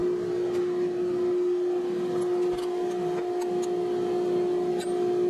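A shop dust collector running with a steady, constant hum through the CNC router's dust hose, with a few faint metal clicks as a wrench works the spindle's collet nut during a bit change.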